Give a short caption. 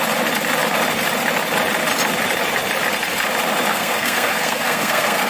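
Motorized rail cart running steadily along the track, its engine and wheels on the rails making a constant noise.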